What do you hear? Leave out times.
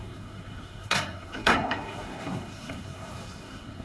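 A perforated metal pan of potato wedges being set onto a wire oven rack.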